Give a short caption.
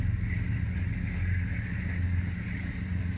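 A passenger train passing close by, hauled by a GE B32-8WH diesel-electric locomotive.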